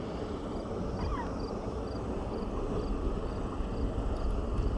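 Steady low wind rumble on the microphone, with a faint high ticking about twice a second from a spinning reel being cranked to bring in a hooked fish.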